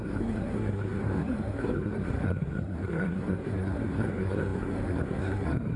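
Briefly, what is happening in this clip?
Electric motor and propeller of a GWS Slow Stick RC airplane, heard from the camera mounted on it in flight: a loud, steady motor drone with air rushing past.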